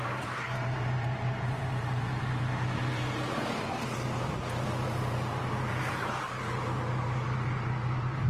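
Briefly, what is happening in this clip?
Volkswagen R32's 3.2-litre VR6 engine through a custom 3-inch exhaust with a hotdog resonator and 4-inch rolled tips, heard from the cabin with the windows open. The engine is held at a steady speed.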